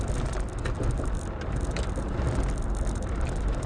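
Steady low rumble of a car cabin, with irregular crisp clicks and crunches of crunchy fried food being chewed close to the microphone.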